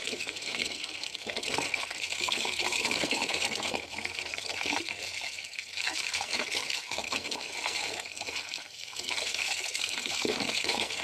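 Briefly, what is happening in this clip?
Water pouring from a hose into a plastic drum, a steady gush and splash onto the water inside, spattering off a hand and a pesticide sachet held in the stream.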